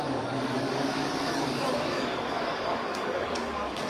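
A football being kicked on a hard outdoor court, a few sharp thuds near the end, over players' voices and steady background noise.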